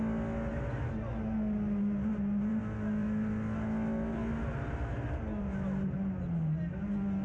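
Peugeot 206 RC rally car's 2.0-litre four-cylinder engine heard from inside the cabin, running hard at a steady pitch along a tarmac stage. Near the end it dips briefly in pitch twice and picks up again.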